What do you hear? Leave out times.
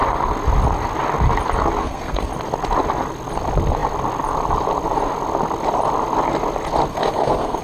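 Tandem fat bike riding over loose rocky gravel: fat tyres crunching on stones, with a constant clatter of small knocks and rattles.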